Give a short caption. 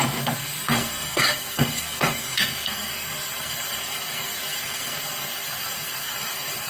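A steel ladle and utensils clinking and knocking against a large metal cooking pot.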